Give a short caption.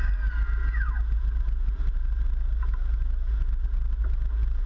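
Sport-fishing boat under way: a steady heavy rumble from the engines and the wind on the microphone.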